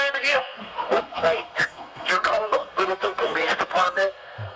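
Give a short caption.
Speech only: men talking back and forth on a recorded telephone call.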